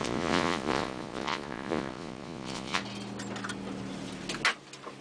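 Car engine heard from inside the cabin, dropping in speed as the car rolls to a stop on a dirt track, then idling steadily before cutting off suddenly with a click near the end. Scattered knocks and rattles throughout.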